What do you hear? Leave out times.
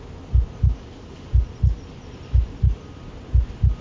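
A heartbeat pulse.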